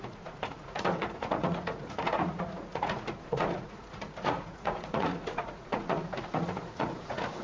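Recorded rain: a dense, irregular patter of drops, with muffled pitched bursts recurring every half second or so.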